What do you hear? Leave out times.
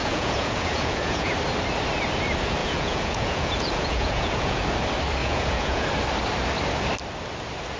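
Outdoor ambience: a steady background rush with a few faint bird chirps and scattered clicks.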